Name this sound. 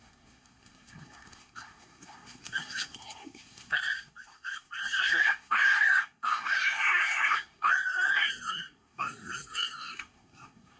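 puppy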